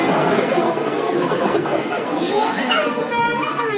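Several voices talking over one another: overlapping, indistinct chatter with no single clear speaker.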